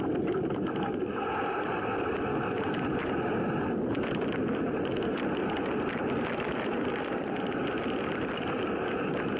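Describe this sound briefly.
Mountain bike riding downhill on a dirt forest trail: a steady rush of wind and tyre noise with frequent small knocks and rattles from bumps.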